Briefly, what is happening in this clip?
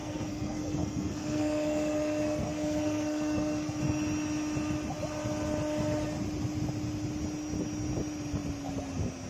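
AKG6012 CNC router spindle whining as it spins up to a steady high pitch, holding that pitch while the bit engraves the board.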